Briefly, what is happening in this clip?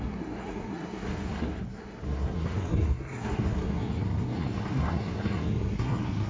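Loud, steady rush of fast canal water churning down a weir (jhal) through its open gates.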